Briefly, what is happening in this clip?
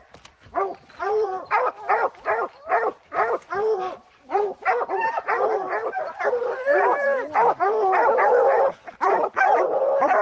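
Several bear hounds barking and baying together at a black bear up a tree, overlapping calls with brief lulls; this is the hounds barking treed, the sign that the bear is treed.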